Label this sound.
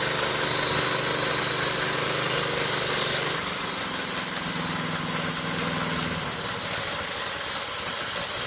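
bandsaw mill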